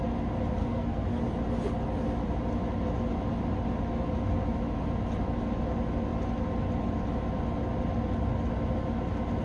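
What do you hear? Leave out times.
A steady mechanical hum and low rumble with a fixed pitch that does not change. No thunder or rain stands out.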